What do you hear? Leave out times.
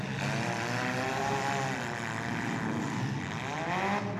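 Several demolition-derby compact car engines running hard and revving.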